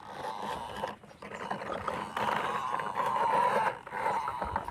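Plastic toy dump truck pushed by hand over dry, gritty dirt and pebbles, its plastic wheels and axles rattling and scraping continuously, with a short break about a second in.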